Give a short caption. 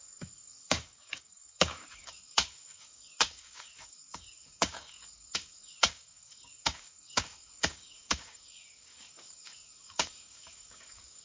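Sharp chopping strikes of a blade cutting bamboo shoots out at the base.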